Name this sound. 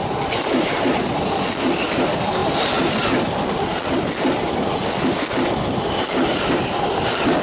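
train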